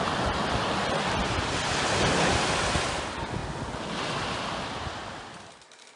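Small sea waves breaking and washing up on a sandy beach, the surf swelling louder twice as waves come in, then fading out near the end.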